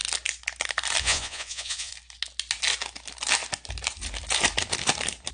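Plastic wrapper of a football trading-card pack crinkling and crackling as it is handled and opened.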